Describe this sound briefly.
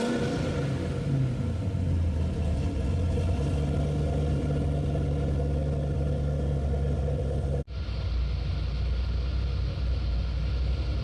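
Kenne Bell–supercharged 6.2-litre V8 of a 2010 Chevrolet Camaro SS, breathing through long-tube headers and a Flowmaster American Thunder exhaust.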